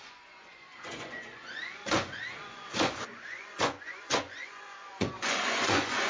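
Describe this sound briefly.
Framing nailer driving nails into 2x6 wall studs and plates.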